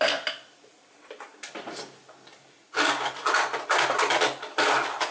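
Makeup products and hard containers clattering as they are rummaged through and handled: a single click at the start, a short lull, then about three seconds of quick, jumbled clicks and knocks.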